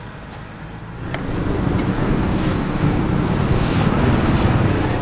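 Street traffic: a motor vehicle passing close by, its noise swelling about a second in, holding loud, then cutting off suddenly.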